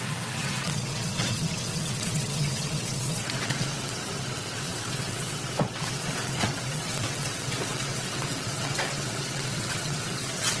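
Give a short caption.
Water running in a kitchen over a steady low hum, with scattered clicks and knocks from handling.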